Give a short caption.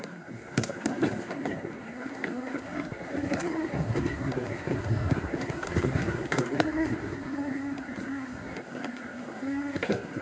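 Power wheelchair's electric drive motors whining as it drives over a rough dirt track, the pitch rising and falling with speed.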